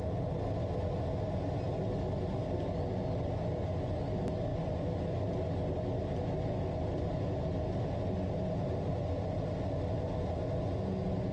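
CO2 laser cutter running while it cuts a part: a steady, loud mechanical hum with a low drone that does not change.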